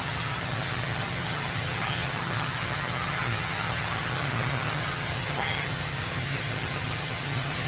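A steady mechanical hum with a constant hiss over it, the same level throughout.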